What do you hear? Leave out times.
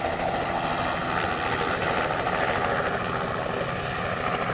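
Eurocopter EC120B Colibri helicopter starting up.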